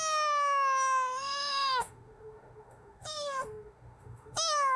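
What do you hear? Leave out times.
A kitten meowing.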